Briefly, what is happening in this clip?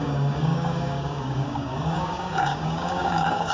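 A motor running, its low drone wavering up and down in pitch.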